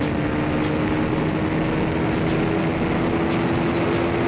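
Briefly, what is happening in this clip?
KTM RC 390's single-cylinder engine pulling hard at highway speed, its note climbing slowly, over a steady rush of wind.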